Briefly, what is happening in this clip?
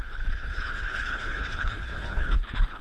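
Toboggan sliding fast over icy snow: a steady rushing, scraping hiss.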